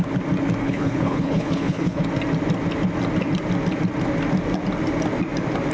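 Gelato pasteurizer running during its cooling cycle, its motor and stirrer turning with a steady hum and a fast, even pulsing.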